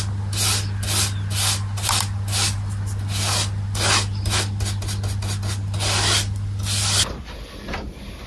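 Paint being brushed onto a wooden shelf board: repeated rubbing strokes, about two a second, over a steady low hum, with a brief high squeak about one and a half seconds in. The strokes stop abruptly about six and a half seconds in, leaving faint room tone.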